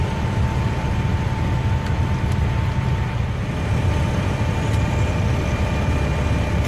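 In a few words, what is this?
vehicle engine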